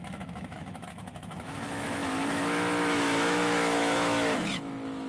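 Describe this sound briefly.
Drag race car engines revving hard and accelerating down the strip.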